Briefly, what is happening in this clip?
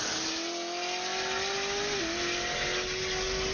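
Big-cam C7 Corvette Z06 V8 with a Magnuson 2650 supercharger accelerating hard alongside.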